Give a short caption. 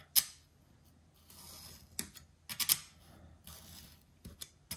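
A snap-off utility knife scoring a thin 0.2 mm aluminium sheet along a steel ruler: several short, sharp scratching strokes with pauses between them. The sheet is scored with a few light passes rather than cut through, so it can later be bent and snapped along the line.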